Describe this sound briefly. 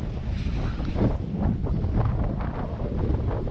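Strong gusting wind buffeting the microphone over storm surf breaking on a rocky shore.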